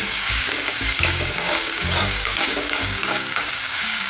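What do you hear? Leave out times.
Onions, green chillies and chopped tomato sizzling in hot oil in a clay pot, stirred with a metal spoon that scrapes and clicks against the pot again and again.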